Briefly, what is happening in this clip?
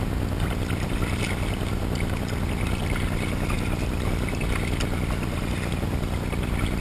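Steady splashing and lapping of choppy salt water against the bow of a paddled prototype kayak as it moves along, with a couple of faint clicks.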